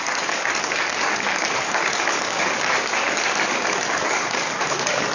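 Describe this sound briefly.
An audience applauding steadily after a talk.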